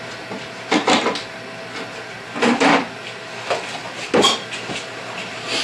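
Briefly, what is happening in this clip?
Handling of a cordless drill's plastic battery charger and 20V lithium-ion battery pack: a scattered series of short clicks and knocks.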